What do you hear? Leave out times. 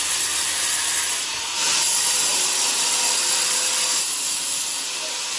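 Band sawmill blade running through a large joar log: a steady hiss of sawing, with the level stepping up or down a few times.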